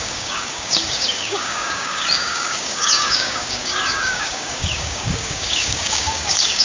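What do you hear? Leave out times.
Birds calling.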